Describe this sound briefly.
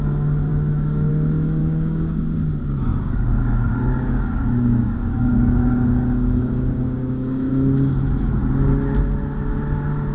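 BMW E36 318is four-cylinder engine heard from inside the cabin on track.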